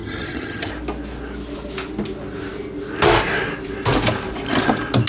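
Frost-free refrigerator's freezer compartment opened and handled: a short hiss at the start, a sharp knock about three seconds in, then a few lighter clacks and rattles of things being moved inside, over a faint steady hum. The sound cuts off suddenly just before the end.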